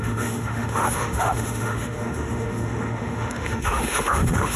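A dog panting and breathing hard close by after running, louder about four seconds in.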